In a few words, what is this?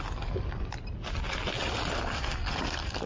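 water splash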